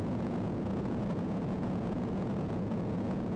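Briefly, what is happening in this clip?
Cabin sound of an Airbus A340-300 on its landing rollout, with its CFM56 engines' thrust reversers deployed: a loud, steady, deep rumble.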